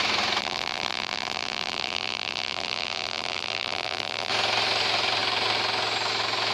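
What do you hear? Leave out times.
Vertical milling machine running under cut.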